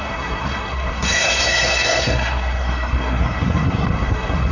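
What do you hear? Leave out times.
TEM14 shunting diesel locomotive running with a low rumble as it pulls away.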